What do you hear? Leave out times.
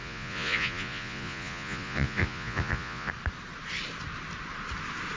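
Irregular sharp clicks and crackles of dry rotten wood and ground litter being handled, over a steady high hiss.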